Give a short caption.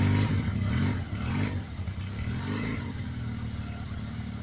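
Restored Honda CD125T Benly's 125 cc parallel-twin four-stroke engine being started.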